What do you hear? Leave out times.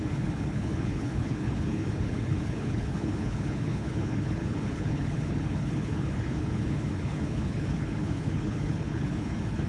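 Steady low drone inside the cabin of a Boeing 757-200 in flight: jet engine and airflow noise heard from a window seat beside the wing, with a faint steady hum riding on the rumble.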